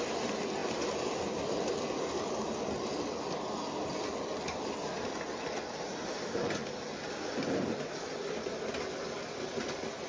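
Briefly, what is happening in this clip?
G-scale electric Thomas the Tank Engine model locomotive running around a loop of large-scale track, pulling coaches and trucks. Its motor and gears whir steadily while the wheels clatter over the track, with a few louder clicks.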